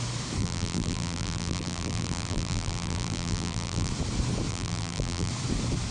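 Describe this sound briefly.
Steady rushing background noise with a constant low hum underneath, and no distinct events.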